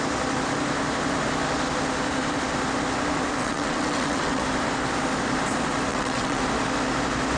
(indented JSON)
{
  "title": "wien iii - u-bahnhof erdberg",
  "date": "2009-10-02 16:45:00",
  "description": "u-bahnhof erdberg",
  "latitude": "48.19",
  "longitude": "16.41",
  "altitude": "160",
  "timezone": "Europe/Vienna"
}